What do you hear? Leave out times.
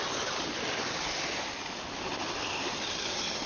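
Rushing, surging noise of wind buffeting the camera microphone and skis sliding and scraping over packed snow.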